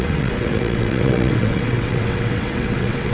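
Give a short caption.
1988 Casablanca Zephyr ceiling fan running steadily, a faint even hum with a thin steady tone.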